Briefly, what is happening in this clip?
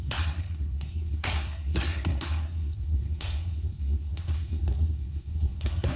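Wood logs burning in a fireplace, crackling with irregular sharp pops over a steady low rumble.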